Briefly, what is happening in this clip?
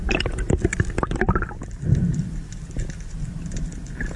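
Underwater noise picked up by a diving camera: an irregular low rumble of moving water with many scattered clicks and knocks.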